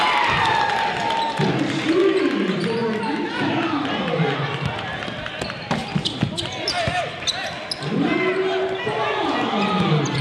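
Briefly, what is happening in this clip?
Live court sound of a basketball game: players and spectators shouting without clear words, over repeated knocks of the ball bouncing on the hardwood floor.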